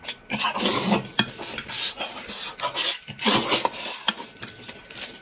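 Close-up eating sounds: noodles slurped into the mouth and chewed, in noisy bursts about half a second in and again about three and a half seconds in.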